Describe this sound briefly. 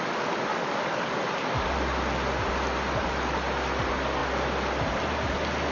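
A clear, rocky creek running over gravel riffles and stones, a steady rush of water.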